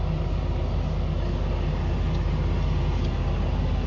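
John Deere 4640 tractor's diesel engine running steadily, with the air seeder's fan blowing, a continuous drone.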